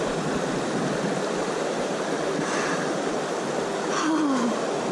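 Shallow creek water running over stones in a steady rush. About three and a half seconds in, a short voice sound that drops in pitch.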